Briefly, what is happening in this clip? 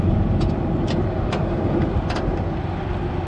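Semi truck's diesel engine idling with a steady low hum.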